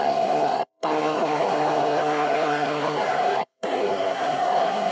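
Two-stroke chainsaw running steadily as it cuts through a sedated black rhino's horn during dehorning. The sound cuts out to silence for a moment twice, about a second in and again near four seconds.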